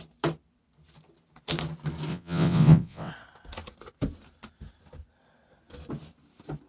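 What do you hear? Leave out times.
Irregular bursts of rustling and rubbing handling noise, with short quiet gaps between them, as the phone camera is moved about and its microphone brushed.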